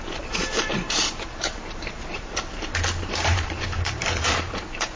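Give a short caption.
Close-miked chewing of a big mouthful of lettuce-leaf ssam wrap with pork, rice and kimchi.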